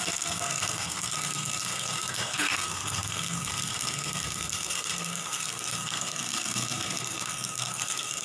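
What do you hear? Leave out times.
Sweet corn tikki shallow-frying in hot oil on a flat tawa, the oil sizzling and crackling with fine rapid ticks.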